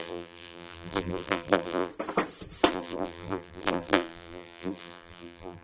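Sharp knocks and clatters of a metal tin being handled, in a quick irregular run that starts about a second in and stops well before the end.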